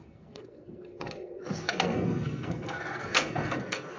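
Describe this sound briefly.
JCB 3DX backhoe loader's diesel engine being started: a few clunks and knocks from the cab.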